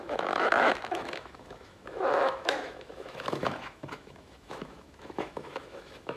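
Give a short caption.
Cardboard shipping box being handled and opened by hand.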